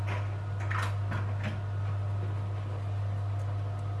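A steady low electrical hum from the soup maker, which is still switched on, with a few light clinks and knocks of a spoon and crockery while hot tomato soup is dished up for tasting.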